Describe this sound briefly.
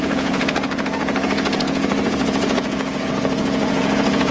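Small helicopter hovering, its rotor beating fast and evenly over a steady engine drone.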